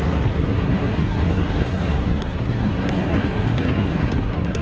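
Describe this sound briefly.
Freight cars of a mixed freight train rolling past close by: a steady rumble and clatter of steel wheels on the rails.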